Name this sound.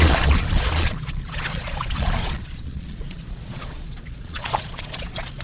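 wind, water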